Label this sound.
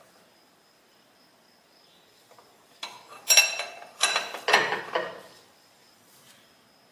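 wrench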